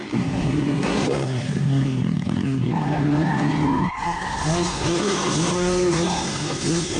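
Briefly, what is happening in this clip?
Motocross dirt bike engines revving and accelerating.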